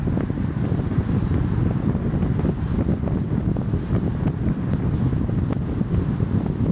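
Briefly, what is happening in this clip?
Wind buffeting the microphone over the steady rumble of a car travelling at highway speed.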